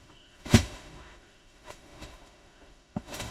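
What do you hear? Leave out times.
A few scattered thumps and knocks.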